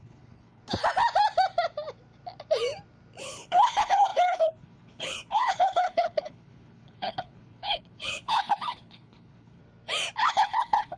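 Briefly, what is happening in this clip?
A person laughing hard in several high-pitched bursts of rapid 'ha-ha' pulses, with short breaks between them.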